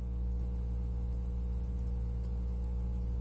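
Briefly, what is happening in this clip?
Steady electrical mains hum with hiss, a low buzz that holds level throughout.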